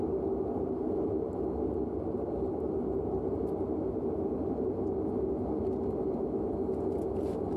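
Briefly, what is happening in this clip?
Inside the cabin of a De Havilland Canada Dash 8 Q400, its Pratt & Whitney Canada PW150A turboprop and six-bladed propeller run steadily while the aircraft taxis: a constant, even drone with a strong low hum and no rise in power.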